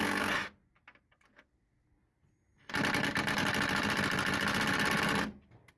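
Cordless impact driver hammering on a fastener in the fender flare: a short burst near the start, then a longer run of about two and a half seconds.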